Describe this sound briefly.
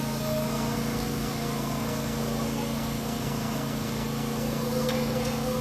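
A steady mechanical drone with a constant low hum.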